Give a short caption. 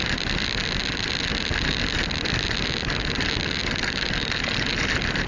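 Bicycle ride: steady wind rumble on the camera's microphone mixed with tyre and road noise as the bike rolls along, with a few sharp clicks or knocks from bumps spread through.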